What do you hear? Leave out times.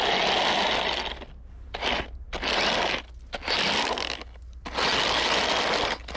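Small RC tank's electric drive churning its 3D-printed plastic snow tracks through deep snow, scraping and crunching in bursts of throttle.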